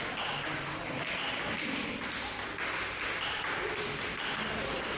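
Table tennis balls clicking off rubber paddles and bouncing on the tabletop in a quick, even rhythm: a multiball drill, with one ball after another fed and returned.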